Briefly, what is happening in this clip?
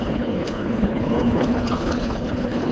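Mountain bike riding over dirt rollers and a wooden-slatted berm: knobby tyres rolling, a few sharp rattles and ticks from the bike, and wind rushing over the camera microphone.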